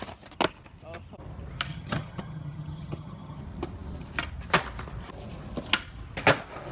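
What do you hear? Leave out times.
Skateboard wheels rolling on concrete, broken by many sharp clacks as the board's tail pops and the board lands during flip tricks.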